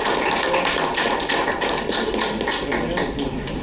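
Group of people applauding, a dense patter of hand claps that thins out near the end.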